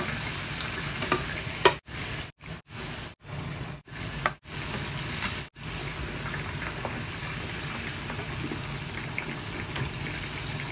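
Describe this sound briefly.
Vegetables stir-frying in a hot wok with a steady sizzle, while a metal spatula scrapes and knocks against the pan now and then.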